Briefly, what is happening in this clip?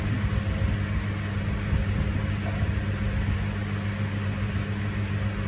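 Steady low electrical hum over an even hiss, with a few faint light taps of a stone pestle in a granite mortar.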